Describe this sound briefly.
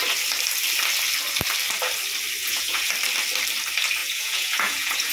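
Tempering in hot oil in a nonstick pan: dals and mustard seeds poured in crackle with scattered clicks.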